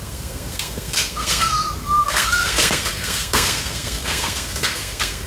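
A bird's short whistled calls, a few in quick succession about a second in, with scattered sharp crackles around them.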